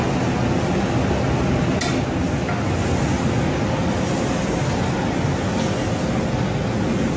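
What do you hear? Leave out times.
Automatic cabinet-door painting line with its roller conveyor running: a loud, steady mechanical rumble and hiss.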